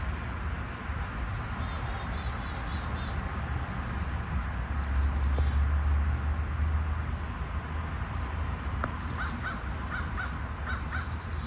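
Dawn outdoor ambience: insects chirping steadily in a regular high-pitched rhythm, with a bird calling a quick series of about six short notes near the end, over a low rumble that swells briefly in the middle.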